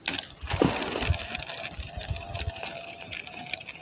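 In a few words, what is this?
fishing reel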